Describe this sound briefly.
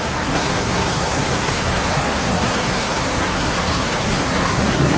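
Steady heavy rain falling, with low rolls of thunder rumbling in several times.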